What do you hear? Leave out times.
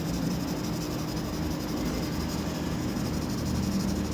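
Graphite pencil scratching and rubbing on paper in shading strokes.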